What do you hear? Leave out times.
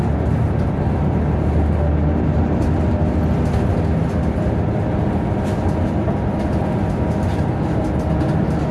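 Nissan Diesel PKG-RA274MAN city bus under way, heard from inside the cabin: a steady diesel engine and drivetrain rumble with a whine whose pitch slowly rises and falls as the bus speeds up and slows.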